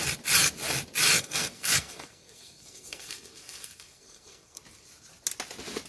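Hand saw cutting through a papaya trunk, back-and-forth strokes about twice a second for the first two seconds, then stopping. Faint handling sounds near the end.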